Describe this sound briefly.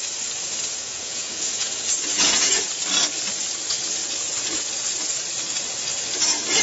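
Potato wedges frying in butter in a metal frying pan: a steady sizzle.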